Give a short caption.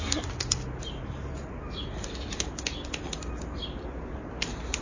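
Quick, irregular light taps and pats of hands and fingers touching during a children's hand-clapping game, with a few faint bird chirps in the background.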